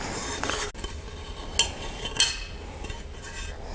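Two sharp metal clinks about half a second apart, the second louder, with faint rustling, as the aluminium intercooler pipe and its small fittings are handled.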